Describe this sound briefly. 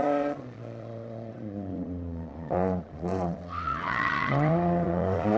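Rally car engine revving hard through a slalom, its pitch climbing and falling again and again as the driver accelerates, lifts and changes gear.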